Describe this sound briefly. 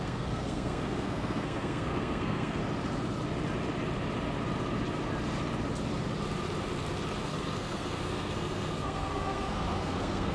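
Hurricane wind and heavy rain: a steady, loud rush of wind with driving rain.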